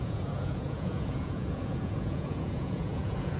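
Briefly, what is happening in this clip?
Helicopter engine and rotor noise heard from inside the cabin in flight: a steady, loud low rumble.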